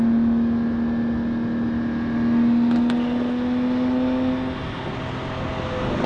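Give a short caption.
Car engines running and pulling, in clips that jump from one to the next.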